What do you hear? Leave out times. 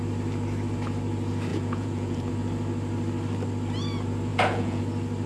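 Kittens meowing briefly a few times while playing on a cardboard box, with a few short knocks, over a steady low hum.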